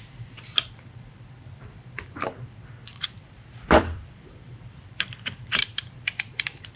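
Small clicks of metal parts and tools being handled during disassembly of an FX Impact M3 air rifle, with one sharp knock about three and a half seconds in and a quick run of light clicks near the end.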